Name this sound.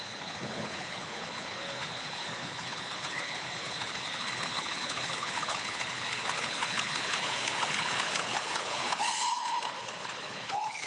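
miniature train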